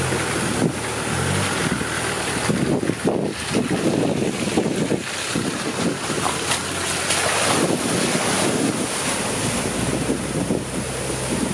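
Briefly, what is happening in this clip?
Land Rover Discovery wading through a flooded track.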